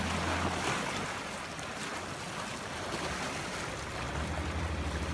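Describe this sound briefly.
Outboard motors of small skiffs running on the water, a steady low drone.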